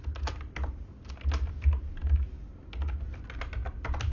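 Typing on a computer keyboard: a run of irregular keystrokes.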